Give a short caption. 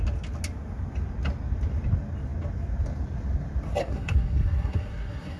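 Scattered light metallic clicks and taps as the rear brake caliper is handled and its top 13mm bolt is threaded in by hand, over a low steady background rumble.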